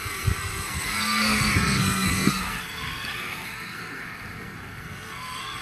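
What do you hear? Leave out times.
Radio-controlled model airplane's motor and propeller whining overhead, the pitch rising and falling as the throttle changes and the plane passes.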